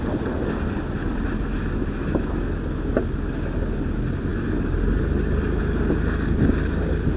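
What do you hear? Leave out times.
Off-road 4x4's engine running under load, heard from inside the cab on a rough track.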